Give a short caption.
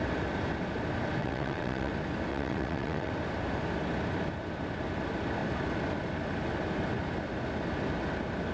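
Heavy vehicle engine idling steadily.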